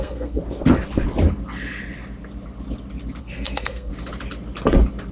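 Irregular clicks and taps on a laptop keyboard, picked up close by the laptop's own microphone, with a quick run of clicks about two-thirds through and a heavier knock near the end.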